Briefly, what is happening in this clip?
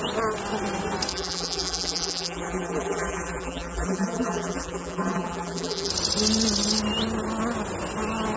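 Summer meadow insects.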